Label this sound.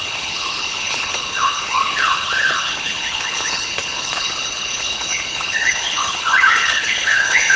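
birds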